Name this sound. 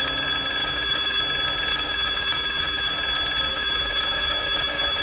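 diesel locomotive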